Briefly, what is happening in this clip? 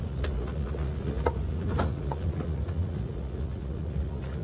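Steady low rumble inside a moving train carriage. A few short sharp clicks and knocks sound over it.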